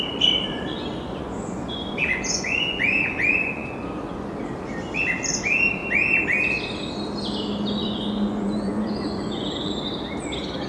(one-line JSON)
{"title": "Sydenhamm Hill wood - Sydenhamm Hill wood SE26", "date": "2010-04-16 15:52:00", "description": "Recorder during the flypath closure week due to the ash cloud.\nRecorder: Edirol R4 Pro\nMicrophones: Oktava MK-012 in Bluround® setup", "latitude": "51.44", "longitude": "-0.07", "altitude": "92", "timezone": "Europe/London"}